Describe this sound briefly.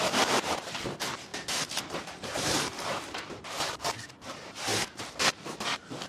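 Corrugated cardboard boxes being pulled open and flattened: irregular scraping and rubbing of cardboard with sudden knocks.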